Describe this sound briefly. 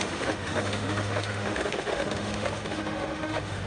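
Hard plastic tricycle wheels rolling down a concrete ramp, giving a fast, continuous rattle over a steady low hum.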